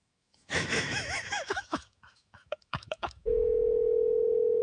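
Telephone ringing tone heard down the line as a call is placed: a steady tone starts about three and a half seconds in and holds. Before it come a burst of noisy sound and a few clicks.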